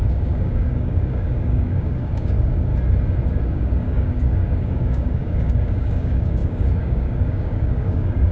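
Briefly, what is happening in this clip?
Ship's machinery running: a steady low rumble with a constant hum over it. A few faint clicks sound over it now and then.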